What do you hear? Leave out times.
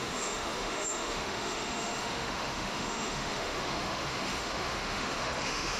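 Double-decker buses running and moving off through a bus station: steady engine and traffic noise.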